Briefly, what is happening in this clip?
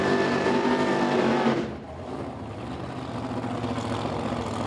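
Drag race cars running at full throttle.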